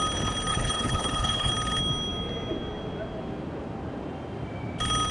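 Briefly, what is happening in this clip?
Yellow rotary desk telephone ringing.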